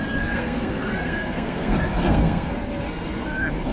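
Steady roadside traffic noise of vehicles on a highway, swelling briefly a little after two seconds in, with a faint thin high tone coming and going.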